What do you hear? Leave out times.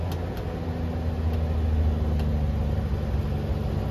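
Vintage Toyota Land Cruiser's engine fast-idling on a cold start, its idle speed stepping down several times as the choke is pushed off.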